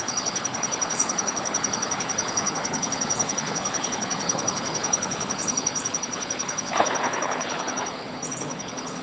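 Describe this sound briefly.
Insects trilling: a steady, fast, high pulsing with a wavering band just below it, and short high chirps dotted above.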